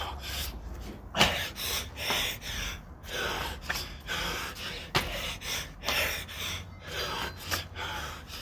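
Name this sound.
breathing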